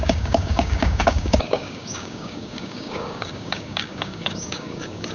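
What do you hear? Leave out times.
Wooden pestle pounding spices in a bamboo-tube mortar.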